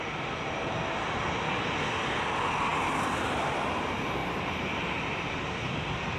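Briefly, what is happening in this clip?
Jet engine noise of an Airbus A320-214 (CFM56-5B turbofans) on landing approach: a loud, steady engine noise.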